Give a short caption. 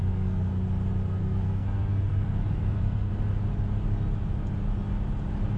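John Deere Gator utility vehicle's engine running at a steady low hum as it drives slowly, heard from inside the cab, with a steady hiss of rain and tyre noise.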